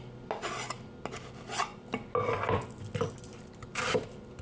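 Kitchen knife scraping diced onion off a wooden cutting board into a metal mixing bowl: a string of short scrapes and sharp knocks of blade and board, the loudest near the middle.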